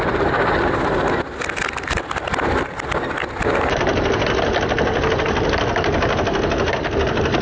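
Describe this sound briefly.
Tractor engine running steadily, with sharp cracks and snaps as its rear tyre rolls over and crushes plastic toys, water beads and a china plate.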